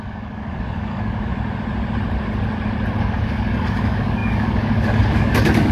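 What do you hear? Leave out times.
A freight train hauled by ER20CF and TEM-LTH diesel locomotives approaches.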